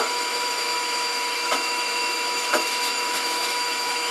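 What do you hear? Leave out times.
A steady electrical whine made of several high tones over a faint hiss, with scattered faint clicks. It starts and stops abruptly.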